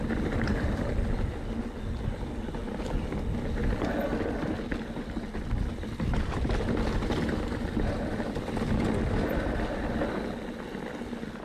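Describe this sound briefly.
Mountain bike being ridden over a rocky dirt trail.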